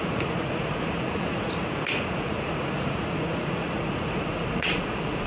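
Hand cutters snipping the ends off the ties on a rebar grid: two sharp snips, about one and a half seconds in and again nearly three seconds later, over a steady hiss.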